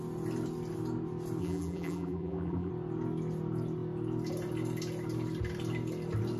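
Water running from a small electric pump on a large drinking-water bottle into a metal pot, over the pump motor's steady hum. Two short knocks come near the end.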